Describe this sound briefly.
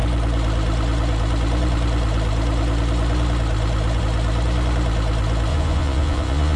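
2006 Mercury Optimax 225 outboard, a V6 two-stroke direct-injection engine, idling steadily on flushing water. This is a test run after its vacuum lift pump rebuild.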